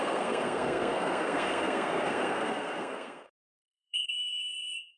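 Rushing water of a shallow river riffle, cut off about three and a half seconds in. A single high steady tone then sounds for about a second, a signal marking time up.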